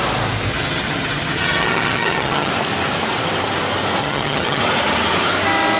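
City street traffic noise from passing cars, with car horns honking twice: once about one and a half seconds in and again about five and a half seconds in.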